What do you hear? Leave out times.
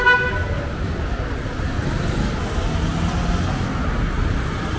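Street traffic rumbling steadily, with motorbikes and cars passing.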